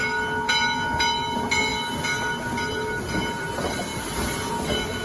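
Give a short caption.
Western Maryland Scenic Railroad's 2-6-6-2 Mallet steam locomotive 1309 rolling slowly, steam hissing.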